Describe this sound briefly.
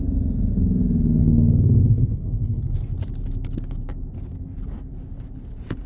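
Car cabin sound as the car slows to a stop.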